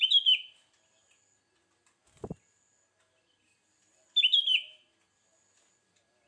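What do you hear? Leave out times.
Sooty-headed bulbul giving short, bright chirping calls.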